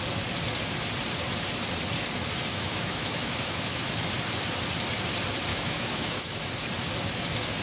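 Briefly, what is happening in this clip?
Heavy rain falling steadily in a downpour, a dense, even wash of sound with no letup.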